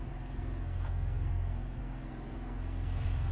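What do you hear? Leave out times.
An engine on a fishing boat running steadily at a constant speed, a loud low drone with a slight rise and fall in loudness, with a few faint knocks from the catch being handled.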